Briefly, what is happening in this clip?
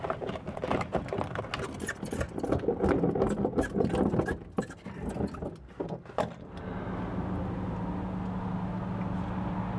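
Foil-backed sound-deadening mat being handled and pressed down by hand, with irregular crinkling, scraping and tapping.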